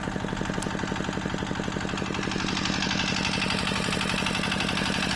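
Heavy walk-behind tractor (motoblok) engine running at a steady idle, an even rapid beat of firing pulses. A hiss rises over it about two seconds in.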